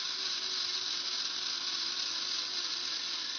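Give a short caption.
Electric kitchen grinder running steadily, grinding soaked ragi, urad dal and rice into idli batter.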